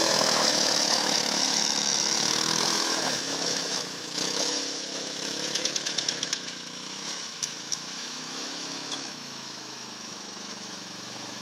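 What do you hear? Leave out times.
Leshy 2x2M two-wheel-drive motorcycle's small engine running with a rattly note, revving up and down as the machine is ridden through snow.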